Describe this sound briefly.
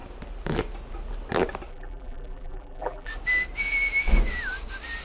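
Short scrapes and clicks of a hand tool working the leather of a boot.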